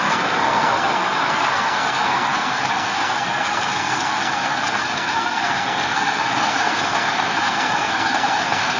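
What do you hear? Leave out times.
Classic Massey Ferguson 640 combine harvester running while it cuts wheat.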